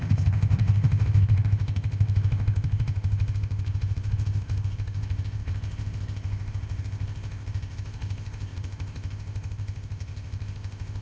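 Honda Tiger Revolution (GL200) single-cylinder four-stroke engine idling steadily, heard close to its chrome muffler.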